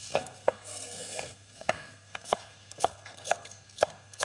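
Chef's knife chopping shallots coarsely on a wooden cutting board: a series of sharp knocks, about two a second.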